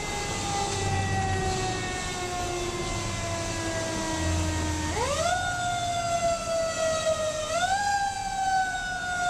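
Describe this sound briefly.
A fire engine's mechanical siren, heard from inside the cab.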